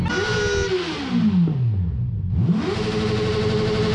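Honda CB650R's inline-four engine revved twice in neutral: a quick rev that shoots up and falls back toward idle over about two seconds, then a second rev that climbs again and holds steady at high revs near the end.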